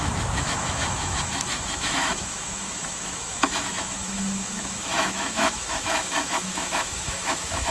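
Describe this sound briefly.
A metal chisel blade scraping and clicking along the wooden edge of a veneered tabletop in a rapid series of small clicks.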